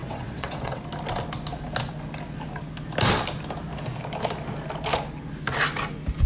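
Big Shot die-cutting machine being hand-cranked to run the cutting plates and die through its rollers: a string of small plastic clicks and clacks, with one sharp, loud clack about halfway through.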